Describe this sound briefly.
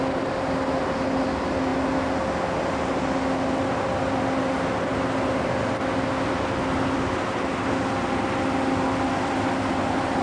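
A steady mechanical hum with a constant low tone over a noisy rush, unchanging throughout.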